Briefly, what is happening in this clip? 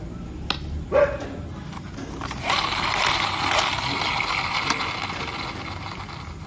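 Hard plastic toy-car parts being handled and pressed together.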